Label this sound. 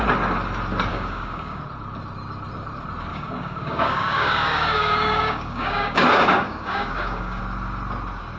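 vehicle engine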